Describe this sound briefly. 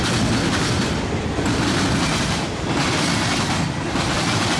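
Freight cars of a mixed freight train rolling past, their steel wheels clacking over the track in a steady rhythm.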